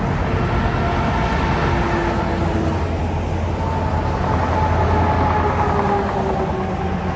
Sound effects > Vehicles
Sun Dec 21 2025 (11)
Truck passing by in highway